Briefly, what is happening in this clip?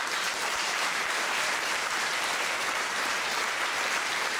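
An audience applauding: the clapping breaks out all at once and keeps up steadily.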